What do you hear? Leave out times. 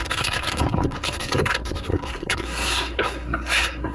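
Hands in thin plastic gloves rubbing over an ash-and-walnut wooden board, oil being worked into the wood by hand, with crinkling of the plastic gloves. Irregular short scuffs and scrapes over a faint low steady hum.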